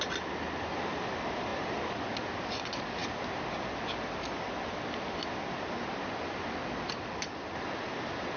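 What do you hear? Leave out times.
Steady hiss of a canister gas stove burning under a kettle, with scattered metallic and glassy clinks as a hand coffee grinder and a glass jar of coffee beans are picked up and opened.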